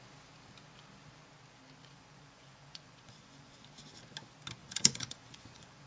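Small clicks and taps of rubber loom bands being stretched over the pegs of a plastic Rainbow Loom, with a brief louder cluster of clicks about five seconds in.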